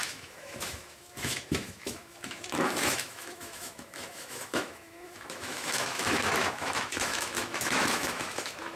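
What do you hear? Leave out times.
Plastic-wrapped bale of wood shavings being handled and opened: the plastic wrapping crinkles and tears and loose shavings rustle in irregular bursts.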